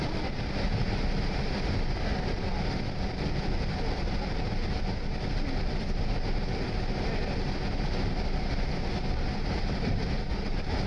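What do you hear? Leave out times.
Steady running noise inside a Yutorito Line guideway bus: the bus's engine and tyres on the elevated guideway, a constant low rumble with hiss over it.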